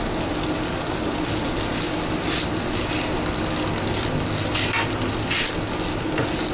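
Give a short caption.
Chicken and capsicum filling in milk cooking in a nonstick frying pan, sizzling steadily while a silicone spatula stirs and scrapes through it.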